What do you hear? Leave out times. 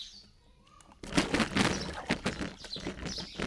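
Water splashing as guavas are swished and rubbed by hand in a tub.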